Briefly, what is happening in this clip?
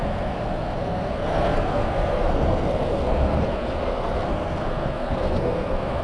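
Bobsleigh running at speed down an ice track: a loud, steady rumbling rush of the runners on the ice, which swells and eases slightly but never stops.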